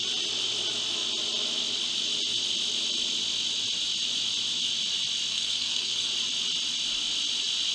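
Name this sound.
insects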